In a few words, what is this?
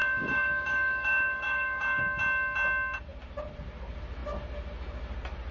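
crossing bell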